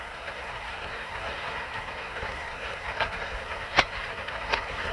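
Three light footsteps under a second apart in the second half, over a steady hiss.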